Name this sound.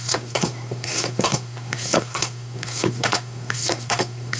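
trading cards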